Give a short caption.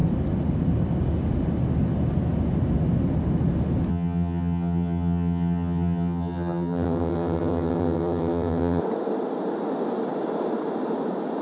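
Jet airliner cabin noise: steady engine and airflow roar.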